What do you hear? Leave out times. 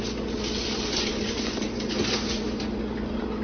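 A cat licking out a small food cup on a laminate floor, with irregular light clicks and scrapes as its tongue and nose work the cup along, over a steady low hum.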